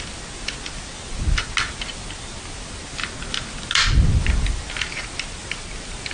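Small plastic clicks and scrapes as pry tools work along the seam of a Samsung TV remote's clip-together case, with a louder sharp snap about three and a half seconds in as a clip lets go, and a few dull bumps from the remote being handled.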